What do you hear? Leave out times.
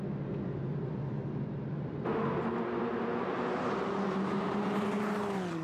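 Suzuki Swift Sport's turbocharged four-cylinder engine running hard at full throttle with an upgraded turbo, heard from inside the cabin as a steady engine note.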